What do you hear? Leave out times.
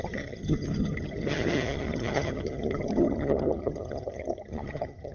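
Water gurgling and sloshing against the microphone.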